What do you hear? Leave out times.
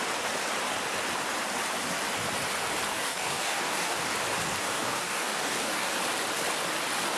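Steady rushing of a small rocky stream, whitewater tumbling over rocks.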